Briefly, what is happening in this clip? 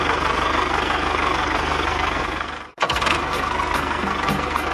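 Tractor engine running with a fast, even chug.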